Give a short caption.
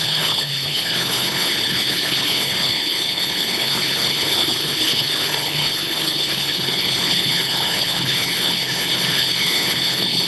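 MasterCraft ski boat's inboard engine running steadily under load, towing a wakeboarder.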